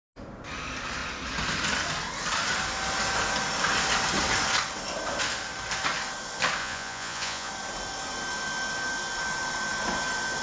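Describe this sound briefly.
Sharp RACTIVE Air cordless vacuum running with its motorised brush head on a tiled floor.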